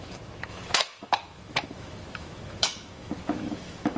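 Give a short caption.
Sharp plastic clicks and knocks at irregular intervals as the wheels are pressed back onto the base of a Hoover upright vacuum cleaner.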